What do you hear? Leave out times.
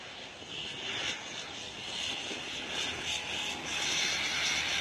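Twin-engine turboprop airliner's engines and propellers droning as it comes in low to land and passes.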